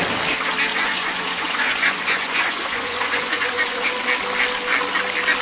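A flock of mallard ducks quacking, with many short calls overlapping in quick succession.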